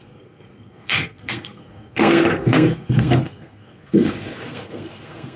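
Whiteboard duster and marker being handled: a click about a second in, a few short loud scrapes, then a longer, softer wipe of the duster across the board.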